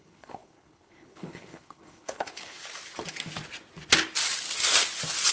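Handling noise: coloring books and supplies knocking lightly as they are set down on a wooden table, a sharp knock about three and a half seconds in, then tissue paper in the box rustling.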